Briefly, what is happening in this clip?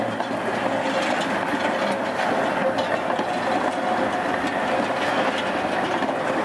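Tatra T4D tram rolling past close by, its wheels clicking over the rail joints and points.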